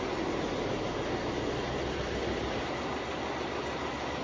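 Metal lathe running steadily.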